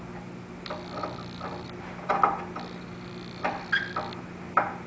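Irregular clicks and knocks of bracket hardware being handled and fitted on a rack-mount LCD console drawer, about seven sharp taps over a steady low hum.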